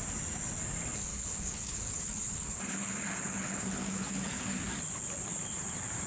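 Insects chirring in a steady, high, even drone over a low outdoor rumble. A low hum joins from about two and a half seconds in and fades about two and a half seconds later.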